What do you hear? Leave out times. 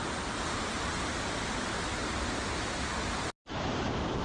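Fast mountain stream rushing down a stone-walled channel over small cascades: a steady, loud rush of whitewater.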